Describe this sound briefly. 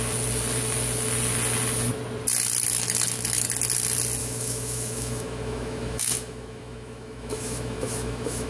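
High-voltage electric arc crackling and sizzling as it burns a Lichtenberg figure into wood, over a steady electrical hum.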